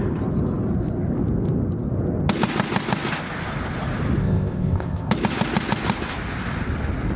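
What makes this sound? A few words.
cannon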